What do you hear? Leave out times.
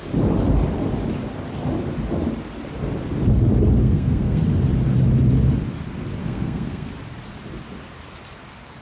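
Steady rain falling.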